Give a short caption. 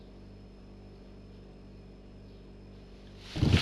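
A cat jumps onto a large cardboard box.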